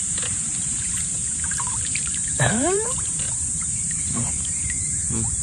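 Steady high-pitched insect drone outdoors, with small water trickles and light splashes from fish being handled at the water. A single short rising call cuts in just under halfway through.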